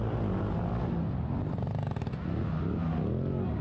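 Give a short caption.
Racing quad ATV engines revving hard under load on a steep dirt hill climb, the pitch repeatedly rising and falling as the throttle is worked.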